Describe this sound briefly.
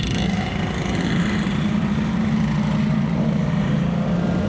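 Vintage snowmobiles on wheel kits running past one after another on wet pavement.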